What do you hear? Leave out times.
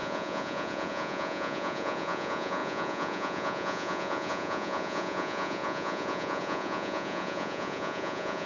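Rotary cutting machine for A4 paper running steadily.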